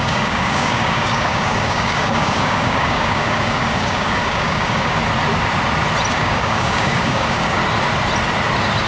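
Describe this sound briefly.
Diesel engines of heavy truck tractor units, a Volvo FH500 and Scanias, running steadily as the trucks drive slowly past one after another.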